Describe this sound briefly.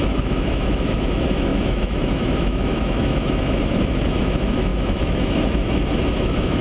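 Steady road and engine noise heard inside a car cruising at highway speed. It is loud and low.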